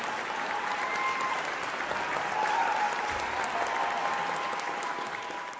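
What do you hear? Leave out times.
Audience applauding.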